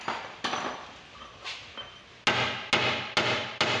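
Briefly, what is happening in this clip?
Hammer striking a punch against the fuel pump's lock ring on a steel fuel tank, each blow ringing metallically. A few scattered blows come first.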